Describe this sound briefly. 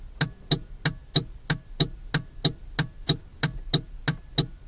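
Car turn-signal indicator ticking inside the cabin, an even run of clicks at a steady pace, over a low steady hum.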